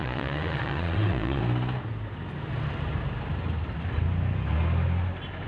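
Jeepney's diesel engine heard from aboard as it moves through traffic. It revs with rising pitch, falls away suddenly about two seconds in, then builds again before dropping about a second before the end.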